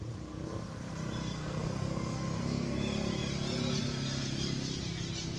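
A motor vehicle's engine running steadily as it passes close by, a low even hum. The sound drops out completely for about half a second just after the start.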